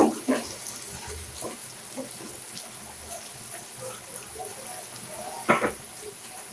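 Wooden spatula stirring and scraping onions, chillies and garlic in a non-stick wok: a few short scrapes just after the start and near one second, another about five and a half seconds in, over a faint background.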